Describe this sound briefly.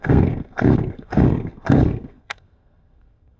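Stihl MS201T chainsaw being cranked on its recoil pull-starter during a compression test, with a gauge in place of the spark plug so it does not fire.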